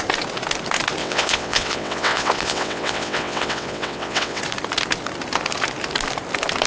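Wood fire burning in a fireplace, crackling with irregular pops and snaps over a soft hiss, one sharper pop near the end.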